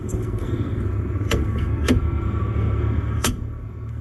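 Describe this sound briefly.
A few sharp metallic clicks and clinks as quick-release steering wheel hub parts and tools are handled on the steering column.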